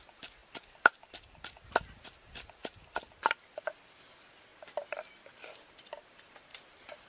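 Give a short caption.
Wooden pestle pounding in a wooden mortar.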